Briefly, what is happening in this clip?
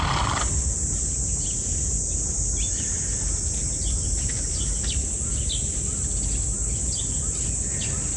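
Outdoor zoo ambience.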